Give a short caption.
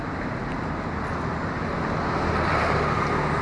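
Steady hum of road traffic.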